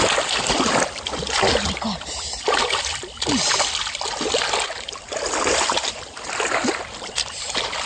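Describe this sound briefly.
Splashing and sloshing of shallow, muddy pond water in irregular bursts as hands churn the water and mud and a caught fish thrashes at the surface.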